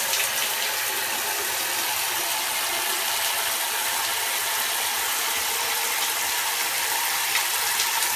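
Shower spray running steadily, an even rush of falling water with no breaks.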